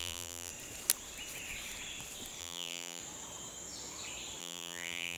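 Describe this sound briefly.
Jungle and forest nature ambience: a steady high insect drone with many birds chirping and calling.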